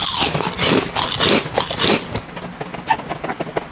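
Scissors cutting through a sheet of cardboard: a run of snips over the first two seconds, the loudest about a quarter second in, then fainter short clicks.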